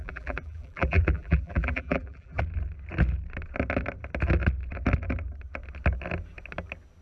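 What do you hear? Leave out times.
Water rushing and slapping against the hulls of a NACRA 5.0 sailing catamaran under way, with wind rumbling on the microphone and many short sharp splashes.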